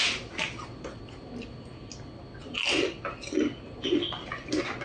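Crisp fried cracker (kerupuk) snapped and chewed: three loud sharp crunches, one right at the start, one about three seconds in and one near the end, with quieter crunching between.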